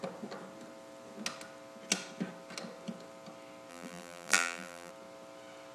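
Scattered light clicks and knocks of a hand working a turntable's tonearm and controls, the sharpest about four and a half seconds in, over a faint steady hum.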